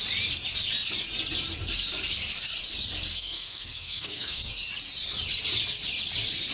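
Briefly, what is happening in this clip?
Many small birds chirping and twittering at once, a dense, unbroken high-pitched chatter with no let-up.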